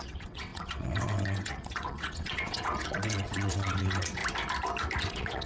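Cooking oil pouring from a plastic jug into the empty pot of an electric deep fryer, splashing and trickling steadily, with a few deeper glugs from the jug.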